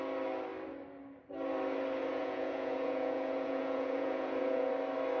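Locomotive air horn sounding a chord of several steady tones. It fades and cuts out briefly about a second in, then comes back in a long, loud blast.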